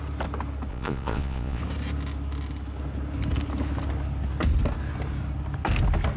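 Someone getting into a 2004 Mercedes-Benz C320: small knocks as the door is handled, a loud thump about four and a half seconds in, then the door shutting about a second later, over a steady low hum.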